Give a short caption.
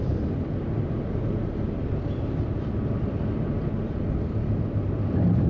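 Harbour ferry under way: a steady rumble of its engines and churning wake, overlaid by wind buffeting the microphone in gusts.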